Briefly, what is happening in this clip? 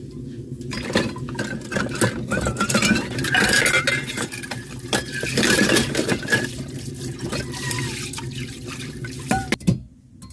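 Metal dishes and cutlery washed by hand in a small basin of water.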